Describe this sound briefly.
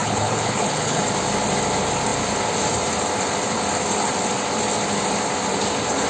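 Aquarium filter and aeration running: a steady bubbling, watery hiss with a faint even hum underneath.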